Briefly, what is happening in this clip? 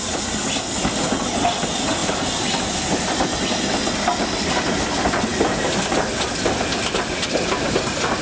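Steam-hauled train of coaches passing close by, its wheels clattering over the rail joints.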